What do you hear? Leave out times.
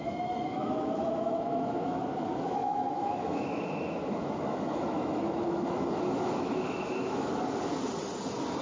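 Keikyu New 1000 series electric train pulling out of the station.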